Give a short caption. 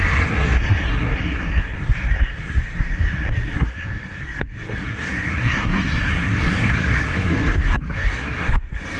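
Motocross bike engine running hard, with wind buffeting the action-camera microphone.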